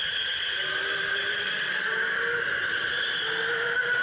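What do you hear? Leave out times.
Electric go-kart running at speed, its motor whining high and steady, with lower tones gliding up and down as the kart speeds up and slows through the corners, over a constant hiss.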